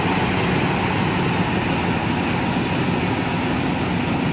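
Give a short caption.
Fieldking tracked multi-crop combine harvester running steadily while cutting paddy rice, a constant loud drone with a steady whine.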